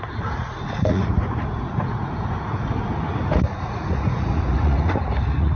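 Car engine running with a steady low rumble. Two sharp knocks sound, about a second in and again around three and a half seconds in.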